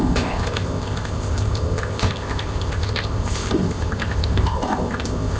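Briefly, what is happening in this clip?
Wet squishing and scattered small clicks of a hanger swirl tool being drawn through thick soap batter in a loaf mold, over a steady low hum.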